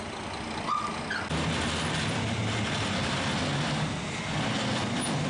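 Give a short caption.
Roll-off truck unloading a large steel recycling container.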